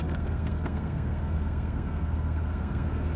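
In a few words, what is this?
boat engine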